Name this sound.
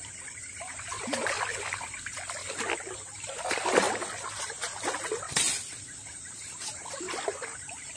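wading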